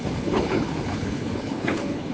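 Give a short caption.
Tracked excavator's engine running steadily while its bucket pushes and packs soil back into a trench.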